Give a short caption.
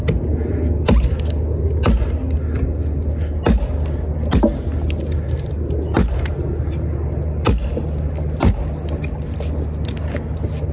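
Kobalt 14-inch camp axe chopping into a fallen dead log.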